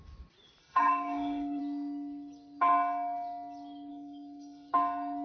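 A metal temple bell struck three times, about two seconds apart, each strike ringing on with a steady low tone and a slow waver in loudness.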